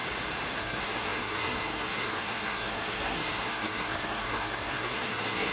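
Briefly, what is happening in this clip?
Passenger train's coaches rolling past on the rails: a steady, unbroken noise of wheels running on the track that holds its level throughout.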